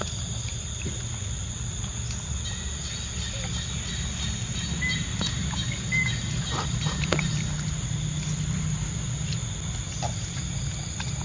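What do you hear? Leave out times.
Forest ambience with a steady high insect buzz over a low steady rumble, and scattered small clicks and smacks of a macaque biting and chewing a ripe mango.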